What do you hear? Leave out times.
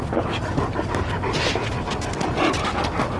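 A Central Asian Shepherd puppy breathing close by: faint panting and sniffing in short, irregularly spaced puffs.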